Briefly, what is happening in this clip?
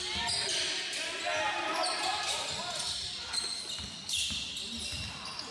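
Live basketball game sound in a gym: the ball bouncing on the hardwood court and players' and spectators' voices echoing in the hall.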